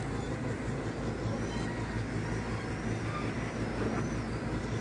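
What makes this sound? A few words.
concrete pump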